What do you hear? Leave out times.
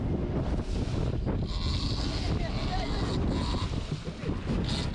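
Wind buffeting the microphone and water rushing and splashing along the hull of a small fishing boat under way, with a steady low rumble underneath.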